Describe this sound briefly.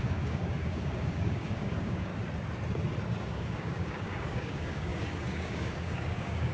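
Steady rushing noise of floodwater and heavy rain, heard while moving through a flooded street, with wind buffeting the microphone and a deep rumble underneath.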